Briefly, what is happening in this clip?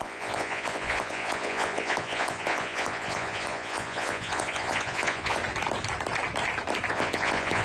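Audience applauding: many hands clapping in a steady, unbroken patter.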